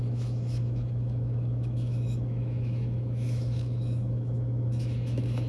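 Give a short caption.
Utility knife blade slicing and scraping through leather in short, irregular strokes over a steady low hum.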